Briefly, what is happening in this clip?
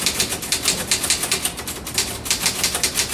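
Fast typing on a keyboard.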